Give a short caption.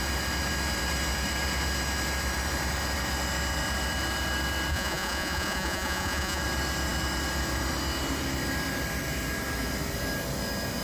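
A Tsugami B0385 Swiss-type CNC lathe running under power: a steady machine whine made of several high tones over a low hum.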